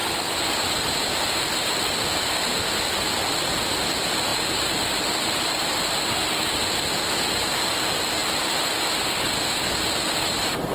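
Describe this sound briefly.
Steady rush of wind over the onboard GoPro Hero2 on a small RC plane in flight.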